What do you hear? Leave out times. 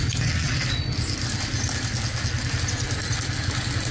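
A steady low mechanical hum.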